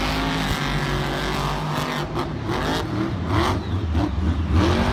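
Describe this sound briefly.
Monster truck engines, supercharged big-block V8s, running loud and revving hard, the engine note climbing and dropping again and again.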